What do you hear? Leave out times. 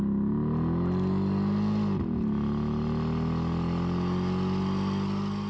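Car engine accelerating, its pitch climbing steadily.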